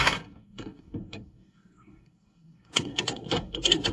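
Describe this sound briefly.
Ratchet chain load binder being cranked loose.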